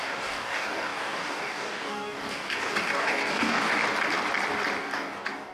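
Audience applauding. The clapping swells, with sharper individual claps from about halfway, then dies away near the end.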